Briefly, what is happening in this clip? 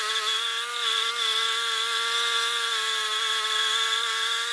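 Wood-Mizer LT10 bandsaw mill cutting through a maple log: its small Briggs & Stratton gas engine runs at a steady high buzz while the band blade saws.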